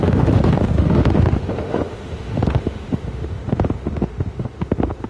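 Motorcycle running on the move with wind buffeting the microphone, dying away about two seconds in, then scattered sharp clicks and knocks.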